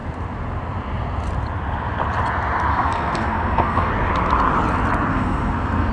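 Steady traffic noise from vehicles crossing the bridge, swelling about two seconds in as a vehicle passes, with a few faint clicks from a spinning reel being cranked against a fish.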